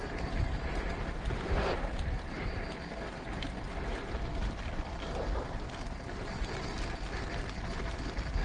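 Wind rushing over the microphone with steady road rumble from a road bike being ridden.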